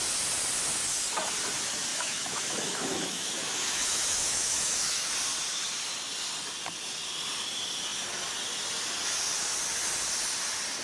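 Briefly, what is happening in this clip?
Steam hissing steadily from an FS Gr.981 rack steam locomotive, escaping low around its cylinders and wheels, with a few faint clicks.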